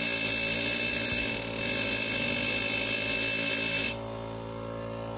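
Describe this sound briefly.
A pneumatic air chisel (air hammer) buzzing steadily against a stuck wheel hub, with a hiss of exhaust air.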